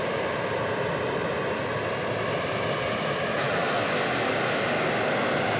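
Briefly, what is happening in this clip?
AV-8B Harrier II's Rolls-Royce Pegasus jet engine running at hovering power: a loud, steady jet noise with a layered turbine whine.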